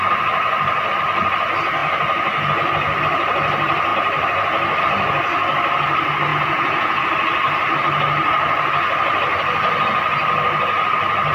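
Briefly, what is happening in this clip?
Steady background noise: an even hiss with a constant high hum running through it, and no distinct events.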